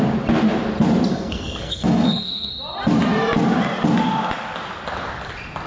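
Echoing sports-hall din during a handball game: sharp thuds repeat every half-second to a second under shouting voices, with a brief high squeak about halfway through.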